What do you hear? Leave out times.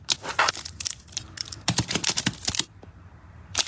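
Plastic photocard sleeves and a clear plastic bag crinkling and rustling as photocards are packed, with many quick clicks and taps of cards and plastic.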